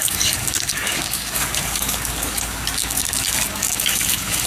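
Rustling leaves and light crackling twigs as a herd of goats and sheep browse on branches being pulled down for them, with many small sharp clicks.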